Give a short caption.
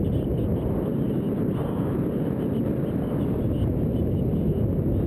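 Wind rushing over a camera microphone in paraglider flight: a loud, steady low rumble of buffeting with no breaks.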